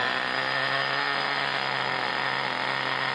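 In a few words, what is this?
nitro engine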